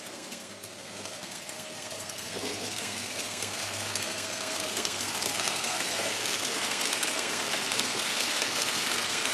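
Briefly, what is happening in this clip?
N-scale model freight train running on the track, a dense fine rattle of small wheels on rail joints with the motor's whir.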